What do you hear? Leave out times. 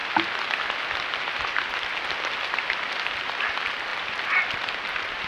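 Steady rain falling on pond water and leaves.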